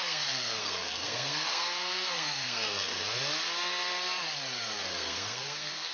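Chainsaw engine revving up and down: it holds at high revs for about a second, drops back toward idle, then climbs again, about three times over.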